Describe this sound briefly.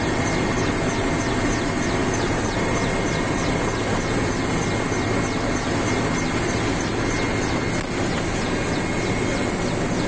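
Helicopter's engine and rotor running steadily, heard from inside the cockpit, with a steady high whine over the noise.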